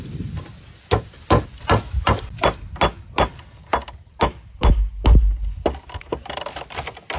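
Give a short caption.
Steel claw hammer driving nails into round wooden poles.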